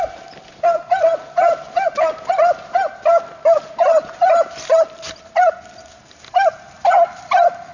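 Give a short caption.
Beagles baying on a rabbit's trail.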